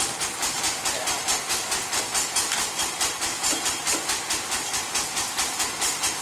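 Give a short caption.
Large log band saw running steadily, with a fast, even pulsing in its sound.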